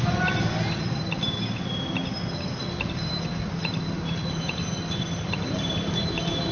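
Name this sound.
police siren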